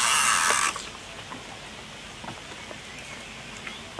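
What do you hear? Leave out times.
Fishing reel's drag slipping as a hooked catfish pulls line near the boat.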